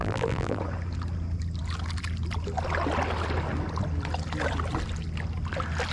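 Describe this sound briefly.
Kayak paddle strokes dipping and splashing in calm lake water, with a steady low hum underneath.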